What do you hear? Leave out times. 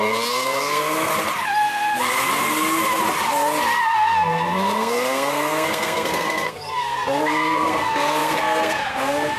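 Muscle-car engines during burnouts, with tyres squealing as they spin.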